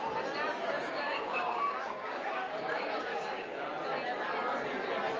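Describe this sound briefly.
A congregation's chatter: many people talking at once in overlapping conversations, no single voice standing out, carrying in a large room.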